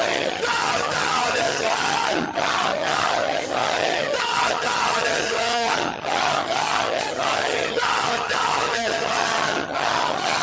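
Large crowd of demonstrators shouting slogans together, a loud rhythmic chant that repeats over and over.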